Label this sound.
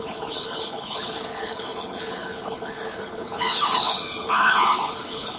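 goose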